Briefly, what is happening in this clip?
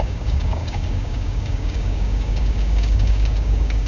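Low, steady engine and road rumble heard inside a vehicle's cab while driving on a dirt forest road, with a few faint rattles early on.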